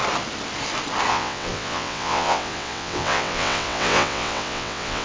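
A brush drawn through a dog's fur: soft, quiet swishing strokes, about one a second.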